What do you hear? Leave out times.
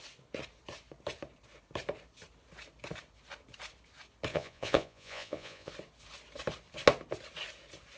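Dumpling dough of flour, butter and soup liquid being mixed in a plastic bowl: a metal spoon scraping and knocking against the bowl, with irregular clicks and scrapes and a few louder knocks.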